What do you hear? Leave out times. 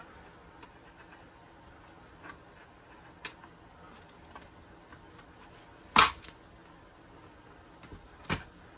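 Small clicks and knocks of plastic parts being fitted together by hand as an RC car's front gearbox and drive shafts are put back in place.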